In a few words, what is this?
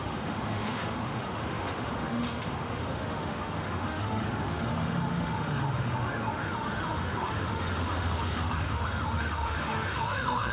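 ambulance siren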